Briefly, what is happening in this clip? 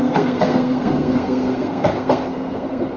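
JR East 205 series electric commuter train pulling out and running past, with its wheels clicking over the rail joints and its motors humming, the hum rising a little in pitch as it gathers speed.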